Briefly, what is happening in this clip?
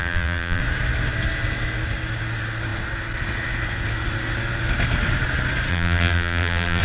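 Kawasaki Zephyr motorcycle's air-cooled inline-four engine running at steady cruising revs, heard from on the bike.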